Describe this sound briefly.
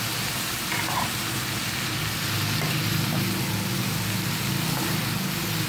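Vegetables frying over a low flame, stirred with a ladle in a hot pan: a steady sizzle, with the spoon scraping and clicking against the pan now and then.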